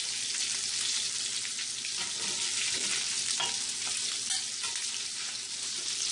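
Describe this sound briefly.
Ground beef kofta frying in a hot pan: a steady sizzling hiss with a few sharper pops.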